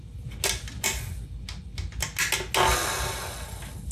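Small clicks and taps of hands and a tool working on the speed control of a KitchenAid stand mixer's metal motor housing, in an irregular run, then one sharper knock about two and a half seconds in that rings on and fades over about a second.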